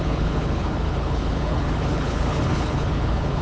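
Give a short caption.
Helicopter running steadily: a constant loud drone with a strong, even low hum under it.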